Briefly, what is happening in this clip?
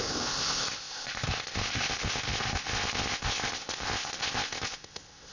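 Consumer firework ground fountains spraying sparks. Dense crackling comes first.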